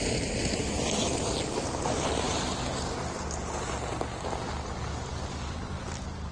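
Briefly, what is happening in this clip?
SUV driving slowly onto a dirt lot and braking, its engine and tyres giving a steady low rumble under a haze of wind noise on the microphone.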